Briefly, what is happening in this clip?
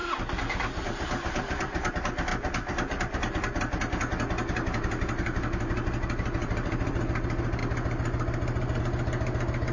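Harley-Davidson Evolution 1340 air-cooled V-twin running steadily just after a cold start. The owner finds the rear cylinder's exhaust valve ticking much reduced after the pushrod readjustment, though a slight tick remains.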